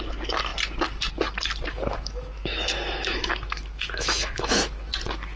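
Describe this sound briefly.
Close-miked eating of spicy enoki mushrooms: many quick wet chewing clicks and crunches.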